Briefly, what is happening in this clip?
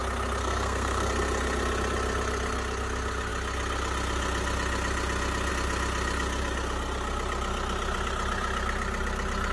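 Toyota Land Cruiser BJ43's four-cylinder diesel engine idling steadily.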